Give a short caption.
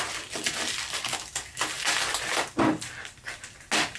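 Plastic bubble wrap crinkling and crackling as it is pulled and cut open by hand.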